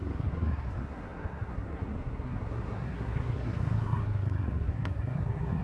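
Aircraft engines running at a distance: a steady low rumble.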